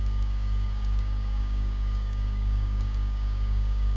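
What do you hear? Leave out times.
Computer mouse clicking.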